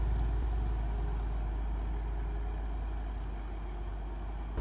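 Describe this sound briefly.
Heavy diesel engine of earthmoving road-building machinery running steadily, swelling and easing slightly in loudness.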